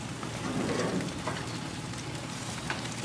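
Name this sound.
grilling meat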